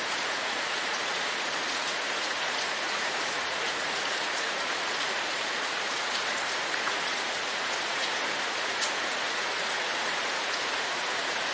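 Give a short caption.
Steady rain: an even hiss with faint scattered drop ticks.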